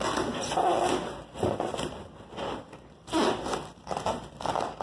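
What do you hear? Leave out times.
Clear plastic stretch wrap being pulled off a handheld roll and wound tight around a birdhouse, crackling and crinkling in short, irregular spells with brief pauses between them.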